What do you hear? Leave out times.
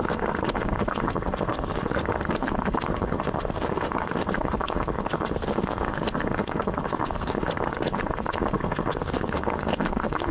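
Water boiling, a steady dense bubbling with no change in pace.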